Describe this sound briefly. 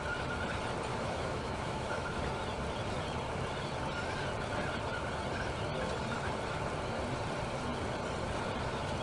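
Temsa Maraton coach travelling on the motorway: a steady, even rumble of engine and road noise, with a faint higher-pitched tone that comes and goes.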